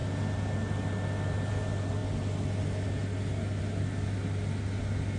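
Old working rice mill's machinery running with a steady low hum and an even mechanical rumble.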